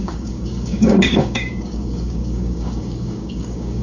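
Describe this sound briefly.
Light kitchen clatter: a few spaced clinks and knocks of a fork, plate and glass pickle jar as pickles are fished out and put on the burgers.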